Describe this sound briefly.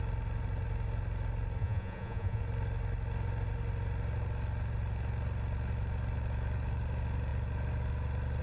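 Honda NC750X's parallel-twin engine running steadily while the motorcycle is ridden along the road, heard from the rider's seat.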